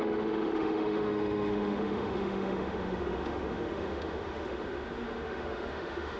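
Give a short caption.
Twin Lycoming six-cylinder piston engines of a Dornier Do-28D-2 Skyservant running as it taxis.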